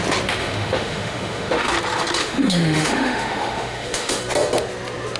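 Scattered light taps and knocks as a shallow dish of insects goes down in an ostrich chick brooder pen. About two and a half seconds in, one short low call falls in pitch, like a chick's coo.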